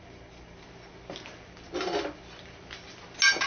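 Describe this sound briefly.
Pieces of metal handled and knocked together.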